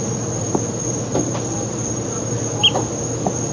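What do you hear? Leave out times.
Two-week-old chicks falling asleep, giving a few soft, short peeps and trills now and then.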